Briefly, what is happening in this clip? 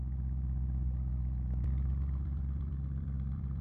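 Lamborghini Urus twin-turbo V8 idling steadily, its idle pitch shifting slightly a couple of times.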